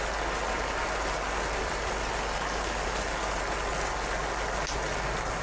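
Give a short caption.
A large theatre audience applauding: dense, steady clapping.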